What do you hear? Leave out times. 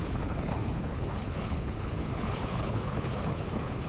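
Loud, steady wind buffeting the microphone of a moving motorcycle, with the engine's low hum underneath, its pitch shifting now and then with speed.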